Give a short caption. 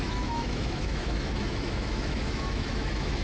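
Steady city street traffic noise with a low rumble, as a KAMAZ-6282 electric bus pulls in to the stop.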